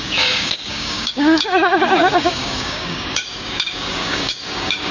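Hand hammers striking metal on a blacksmith's anvil: about six sharp, ringing blows at an uneven pace. A short wavering tone, like a voice, comes about two seconds in.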